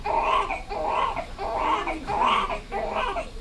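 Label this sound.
baby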